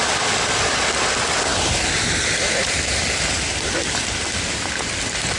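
Small woodland stream rushing over rocks, an even hiss that drops away about one and a half seconds in. A quieter outdoor hiss follows, with a few faint footsteps on a gravel track near the end.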